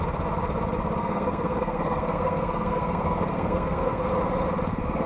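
Small engine running steadily with a fast, even firing beat, driving a vehicle along a railroad track.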